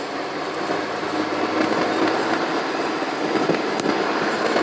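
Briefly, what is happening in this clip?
Steady road and engine noise of vehicles travelling at highway speed, with frequent sharp rattling knocks and pitch that swells and fades several times.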